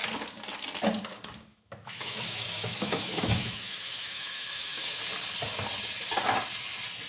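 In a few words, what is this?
water tap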